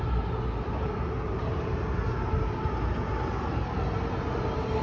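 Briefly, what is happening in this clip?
Steady city street traffic rumble.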